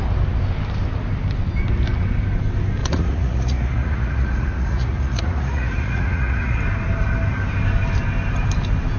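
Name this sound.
wind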